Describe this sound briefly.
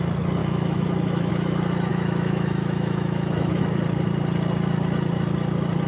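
Engine of a 1993 Honda Astrea Grand, a small air-cooled four-stroke single, running under load as the motorcycle is ridden up and down hill lanes.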